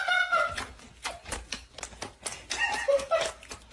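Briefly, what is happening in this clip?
A dog with a hard chew held in its mouth: rapid irregular clicks as its teeth work on the chew.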